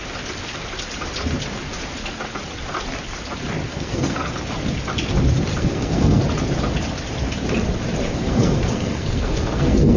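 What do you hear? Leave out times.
Steady rain pattering.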